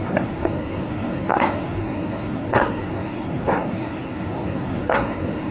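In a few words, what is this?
pop-it toy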